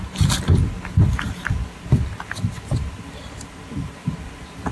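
Scattered low thumps and a few light knocks as a small child climbs a playground climbing wall, her shoes and hands bumping against the wall and its holds.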